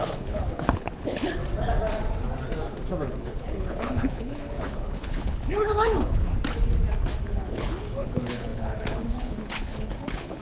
Sound effects > Human sounds and actions
20250326 CaminataSonoraSantAndreu Humans Steps Complex
Urban Ambience Recording in collab with La Sagrera Institute, Barcelona, January 2025. Using a Zoom H-1 Recorder.